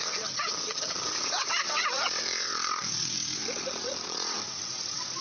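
People talking, with a motorcycle engine running close by from about two and a half seconds in.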